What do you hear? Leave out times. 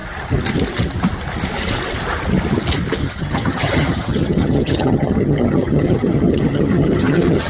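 Wind buffeting the microphone.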